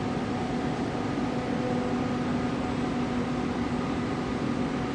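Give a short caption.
5-axis CNC router running a program: a steady machine hum with a held low tone and a few fainter steady tones.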